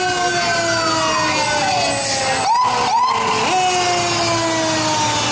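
Fire truck sirens wailing, several at once. Their pitch slowly winds down, and a little under halfway through the siren is twice quickly wound up again in short rising whoops, over the steady hum of the trucks' engines.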